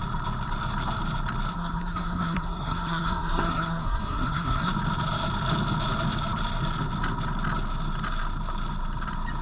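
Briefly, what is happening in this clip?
A Savage Outback light bush plane's engine and propeller running at a steady, low power setting as the plane taxis over grass.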